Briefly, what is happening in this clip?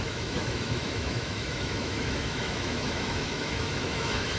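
Hunslet 0-6-0 saddle-tank steam locomotive running at low speed on jointed track: a steady rumble and hiss of the train under way, with occasional sharp clicks from wheels passing over rail joints.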